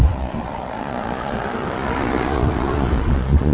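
Gusty wind buffeting the microphone, an uneven low rumble, with a sharp bump just after the start.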